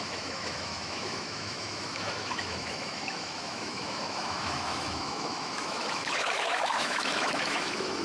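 Swimming pool water trickling and lapping steadily, with a louder splash and swish of water about six seconds in as someone moves through the pool.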